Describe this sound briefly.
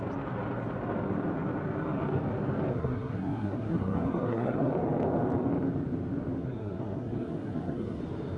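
JF-17 Thunder fighter's single Klimov RD-93 turbofan heard from the ground as the jet flies a display overhead: a continuous low jet roar that swells and fades as the aircraft manoeuvres.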